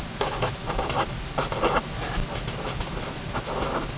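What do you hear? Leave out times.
Felt-tip marker writing on grid paper: a fast, irregular run of short scratchy pen strokes, letter after letter, with brief pauses between words.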